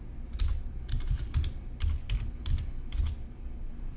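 Computer keyboard being typed on: a short word entered key by key, about ten clicks at an uneven pace, starting about half a second in and stopping a little after three seconds.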